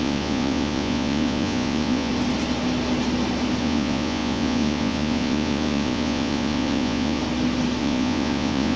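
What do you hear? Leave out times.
Steady mechanical hum inside a stationary diesel railcar: the idling engine and on-board equipment droning evenly, with one constant low hum.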